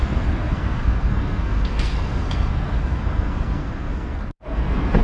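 Steady outdoor traffic noise from a nearby road, heavy in the low end, cutting out for an instant about four seconds in.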